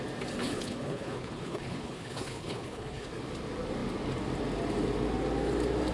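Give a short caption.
Car driving, heard from inside the cabin.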